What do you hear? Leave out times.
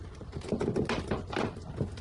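A hand tool clicking and scraping on the plastic front wheel-arch liner of an Audi A3 as its fasteners are worked loose, with irregular sharp clicks and knocks.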